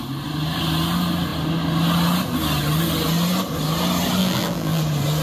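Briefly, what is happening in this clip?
Off-road 4x4's engine revving hard under load in deep mud, the revs rising and dipping again and again as it works up a rutted track.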